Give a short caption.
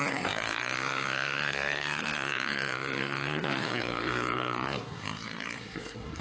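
Motocross bikes passing one after another, engines revving hard and dropping off in repeated surges of rising and falling pitch as the riders take the jumps and turns.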